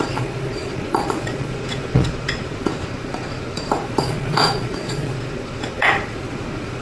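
A metal utensil scraping and tapping against a glass bowl as icing sugar is knocked out into a stainless-steel mixing bowl: scattered light clinks, with a few sharper knocks in the second half.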